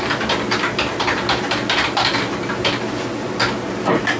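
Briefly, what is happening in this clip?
Typing on a computer keyboard: a quick, irregular run of key clicks, entering a line of code.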